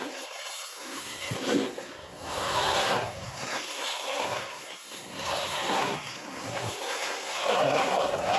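Skiing or snowboarding edges scraping and skidding over firm, chopped-up snow, one swell of hiss with each turn, about once a second, with wind buffeting the phone's microphone.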